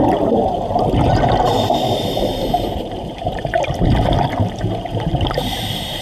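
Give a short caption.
Scuba diver breathing through a regulator underwater: a short hiss on each inhale.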